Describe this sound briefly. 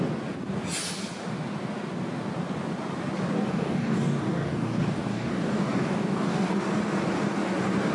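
Steady low rumble of city traffic.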